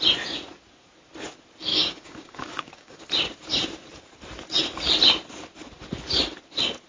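Dog eating smoked tofu from a hand: faint, short wet smacking and chewing clicks in irregular clusters.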